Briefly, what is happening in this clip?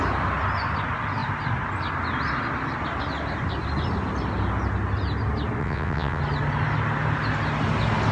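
Small birds chirping, a rapid run of short, high, falling notes repeated throughout, over a steady low hum and hiss.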